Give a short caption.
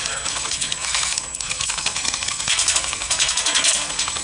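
Airsoft guns firing rapid full-auto bursts, one stretch after another: a fast rattle of clicks with short breaks between bursts.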